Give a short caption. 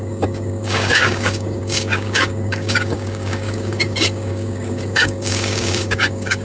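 Metal knives and a steel spatula clicking and scraping against a griddle pan as a bread sandwich is set down and turned.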